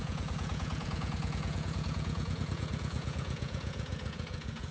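Engine of a small three-wheeled công nông dump truck running as it drives slowly, a steady rapid low pulsing.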